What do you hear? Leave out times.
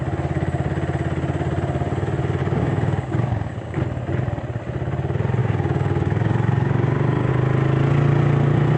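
Small motorcycle engine running as the bike rides along a road, with steady road and wind noise.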